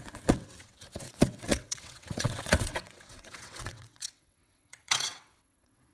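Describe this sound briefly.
Clear packing tape being torn and peeled off a cardboard box, with irregular rips and scrapes of the cardboard and crinkling of plastic wrapping.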